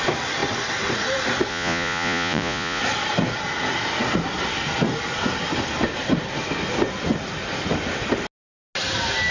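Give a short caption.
A small steam tank locomotive and its passenger coaches rolling past, wheels clicking and knocking irregularly over the rail joints, with a steady hiss of steam.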